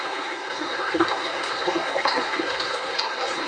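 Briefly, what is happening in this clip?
Small cascade of a stream pouring over rocks: a steady rushing splash with many small droplet ticks.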